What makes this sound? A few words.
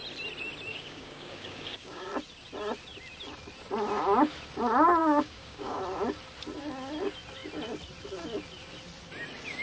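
wolf cub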